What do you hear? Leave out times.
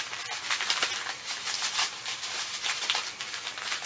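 Rustling and crinkling of heat-pack wrappers and packaging being handled, with many scattered light clicks and taps. The heat packs are air-activated warmers being readied for shipping.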